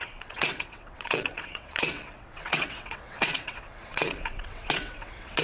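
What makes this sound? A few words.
metal hammering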